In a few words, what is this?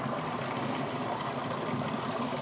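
river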